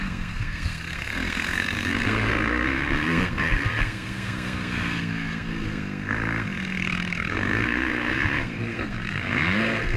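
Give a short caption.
Motocross bike engines revving, rising and falling in pitch again and again as the throttle opens and closes.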